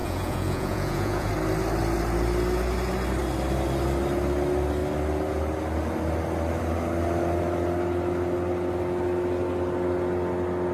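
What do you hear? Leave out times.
Engine of a Morbark Hurricane 2400XL drum chipper running just after starting.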